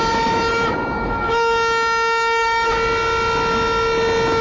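A horn sounding one steady, piercing note, held on with only a brief dip about a second in, over a faint noisy background.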